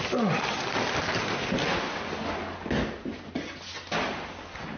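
Rustling and handling noise with a few light knocks, fading away toward the end.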